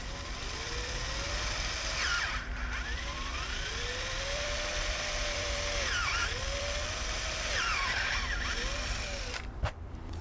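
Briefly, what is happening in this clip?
Cordless drill enlarging a hole through the fibreglass of a boat's bow with a bigger bit, run in several short bursts. Its motor whine rises as the trigger is squeezed and falls as it is let off.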